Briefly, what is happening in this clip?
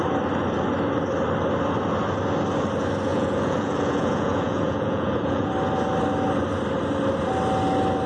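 Diesel-hauled passenger train rolling out of a station, heard from aboard, with steady running and wheel noise.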